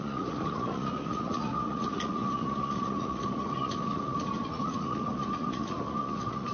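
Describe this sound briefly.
Gale-force wind whistling through a boat's rigging: a steady, slightly wavering high whistle over a low rushing rumble, with scattered small ticks.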